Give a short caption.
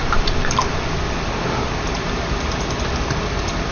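Computer mouse clicks.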